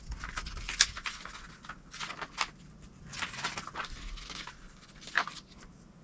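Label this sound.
paper pages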